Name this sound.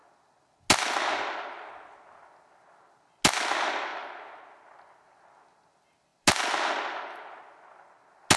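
pistol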